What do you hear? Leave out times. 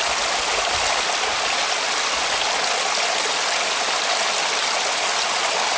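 Running water at a hot spring.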